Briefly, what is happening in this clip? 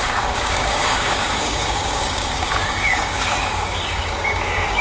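Steady rain falling on a wet street.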